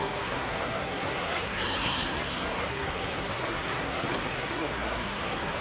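Steady, even hiss of natural outdoor ambience, with a brief burst of high bird chirping about one and a half seconds in.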